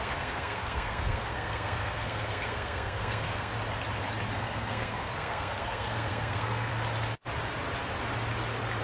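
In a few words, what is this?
rain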